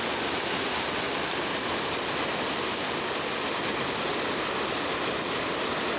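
Fast water pouring out of a road culvert and over rocky rapids in a drainage ditch: a steady, unbroken rush of white water.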